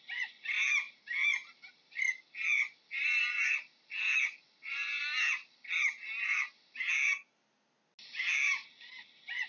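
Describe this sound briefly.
Monkey calls.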